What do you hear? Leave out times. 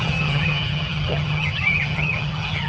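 Wild birds calling.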